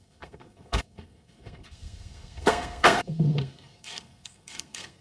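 Handling noises from a caged plastic IBC water tote being pushed onto a wooden stand: a sharp knock about a second in, a loud scrape around the middle with a short low rumble at its end, then a run of light clicks and taps near the end.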